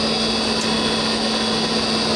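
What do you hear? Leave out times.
Steady electrical hum over a faint hiss.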